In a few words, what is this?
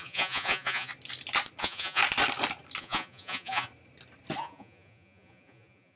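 pack wrapper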